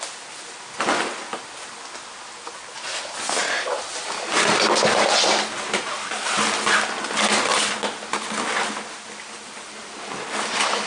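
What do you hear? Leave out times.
A cat scrambling and batting inside a fabric play tunnel: the tunnel's material rustles and crackles in irregular bursts, mixed with quick taps and scratches of paws, with quieter pauses between the flurries.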